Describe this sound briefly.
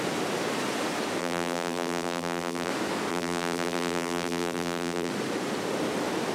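Large ocean waves breaking: a steady rushing roar of heavy surf and white water.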